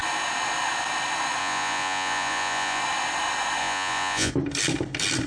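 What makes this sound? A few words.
heat gun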